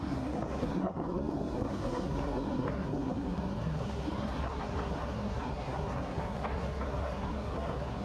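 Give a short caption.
Steady low rumble and hum of a ship's engine underway, with rushing water and wind on the microphone.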